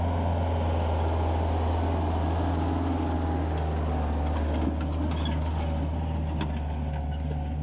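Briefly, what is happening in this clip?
Branson tractor's diesel engine running steadily as it pulls a tillage implement across a food plot, a loud, even drone.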